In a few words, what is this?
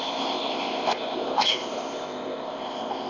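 RC truck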